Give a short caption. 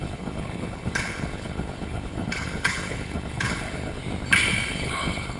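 A few scattered sharp clicks and clinks.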